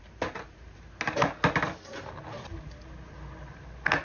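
Several short, sharp clicks and knocks, with a loud cluster of them about a second in and single ones near the start and near the end, over a low steady rumble.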